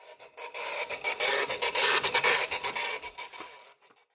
Sound effects > Objects / House appliances
A chatter telephone passing by.